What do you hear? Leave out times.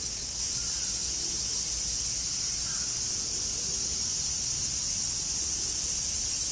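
A steady, high-pitched chorus of insects, a constant shrill hiss that doesn't let up.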